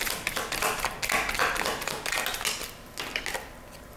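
A deck of tarot cards being shuffled by hand: a run of quick, irregular light clicks and flicks as the cards slide and tap against each other, thinning out toward the end.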